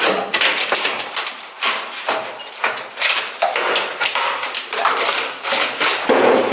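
Irregular knocks and clatter, about two a second, from demolition work on a wooden door frame.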